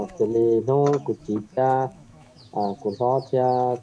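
A man speaking, with a pause about halfway through in which a bird gives a quick run of short falling chirps.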